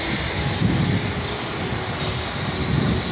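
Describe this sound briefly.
Pressure washer running, its jet spraying water onto wet paving: a steady hiss of spray over the machine's hum.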